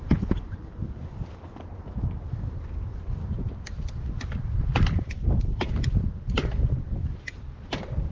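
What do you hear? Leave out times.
Mountain bike rolling downhill over stone paving.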